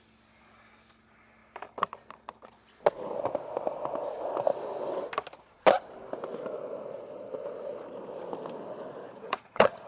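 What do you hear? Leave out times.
Skateboard wheels rolling over a concrete skatepark in several runs separated by short pauses, with sharp cracks as the board hits the concrete.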